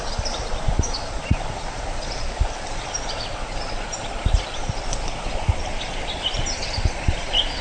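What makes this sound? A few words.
birds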